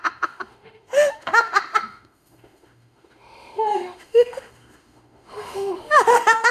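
A woman laughing in bursts of quick pulsed laughs, with a short quiet spell midway and a louder peal of laughter near the end.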